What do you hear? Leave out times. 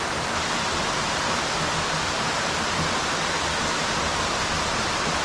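Rain falling steadily on a swimming pool's water surface: a dense, even hiss of drops that holds the same strength throughout.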